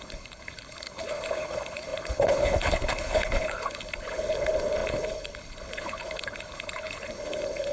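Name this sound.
water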